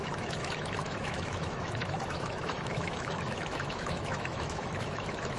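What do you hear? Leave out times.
Water pouring steadily, a constant unbroken rushing with no pauses.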